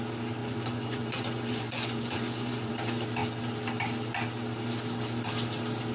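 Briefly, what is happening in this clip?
A cooking utensil tapping and scraping against a frying pan as chicken wings are stirred and sautéed: irregular clicks and knocks.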